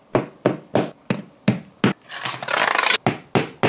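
Hammer striking at a wall: six quick blows, then about a second of rough scraping, then three more blows.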